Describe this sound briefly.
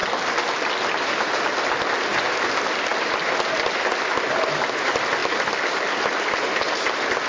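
A concert band's final chord dies away into a brief hush.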